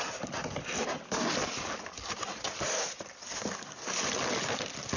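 Cardboard shipping box being opened by hand: flaps scraping and the packaging inside rustling as plastic-wrapped packs are moved about, in irregular bursts that are loudest about one and a half seconds in and again about four seconds in.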